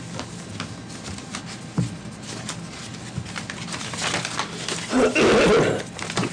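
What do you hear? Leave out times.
Light clicks and rustling of papers being handled near a table microphone over a steady low room hum.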